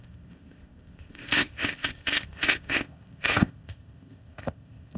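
Cardboard box's perforated tear strip being pulled open: a quick run of short ripping rasps, then one more a second later.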